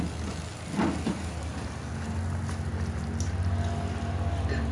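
Pot of coconut-milk fish curry simmering, with a few bubbling pops in the first second or so, the loudest about a second in, over a low steady hum.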